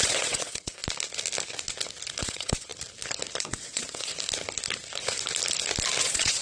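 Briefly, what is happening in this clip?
Chicken pieces grilling in a wire basket over a charcoal fire, sizzling and crackling with irregular sharp pops.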